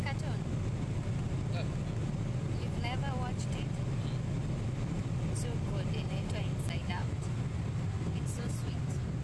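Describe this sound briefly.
Airliner cabin noise: a loud, steady low rumble of the jet engines and airflow, with faint voices in the cabin at times.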